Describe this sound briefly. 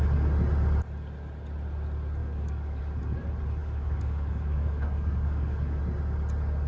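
Narrowboat diesel engine running steadily under way, a low even drone.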